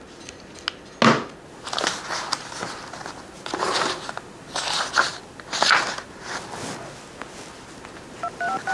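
Paper pages rustling as a book is leafed through, several times, the sharpest about a second in. Near the end, a phone's keypad beeps out a number being dialled, one short two-note tone per key.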